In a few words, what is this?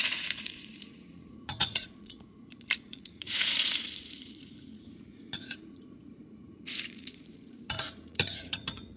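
hot oil sizzle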